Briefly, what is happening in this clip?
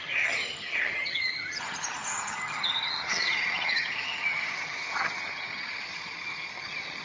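Birds and frogs calling around a pond.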